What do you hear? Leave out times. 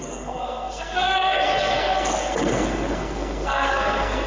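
Players shouting to each other across an echoing indoor sports hall, with a few knocks of a futsal ball on the parquet floor.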